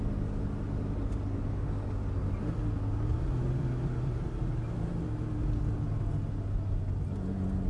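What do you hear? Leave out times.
Opel 1204 (Kadett C) four-cylinder engine heard from inside the cabin.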